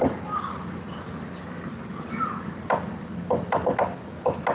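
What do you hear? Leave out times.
Sharp plastic clicks from a computer being worked to scroll a web page.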